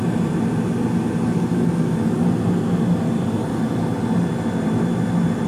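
Steady low hum of a Carrier gas furnace running, with its blower and inducer on. Under it, a Maxitrol 325-7AL 2-psi gas pressure regulator on the furnace's gas line hisses faintly as gas flows to the lit burners.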